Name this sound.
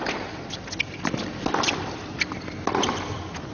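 tennis ball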